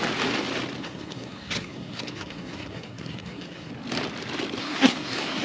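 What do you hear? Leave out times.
Zucchini plants' large leaves and stems rustling and crackling as they are pushed aside and handled during picking, with scattered small snaps and clicks.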